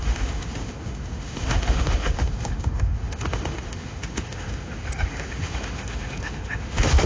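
Birds giving low cooing calls, in a couple of short bouts. A sudden loud, noisy burst starts near the end.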